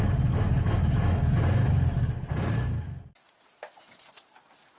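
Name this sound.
auto rickshaw engine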